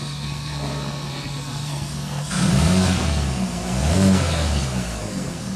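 Holden Cruze 1.8-litre four-cylinder petrol engine idling, heard from inside the cabin, then revved twice, rising and falling about two seconds in and again about a second later, before settling back to a steady idle.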